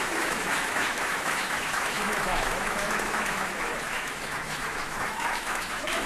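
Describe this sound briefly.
Audience applauding steadily.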